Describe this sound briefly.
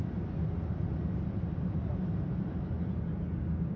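A Boeing 737-700's CFM56-7B turbofan engines at climb power, heard from inside the cabin at a window seat over the wing during the climb-out just after takeoff: a steady, deep, loud drone.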